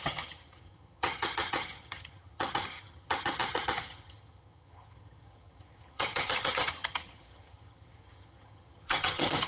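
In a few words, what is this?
paintball marker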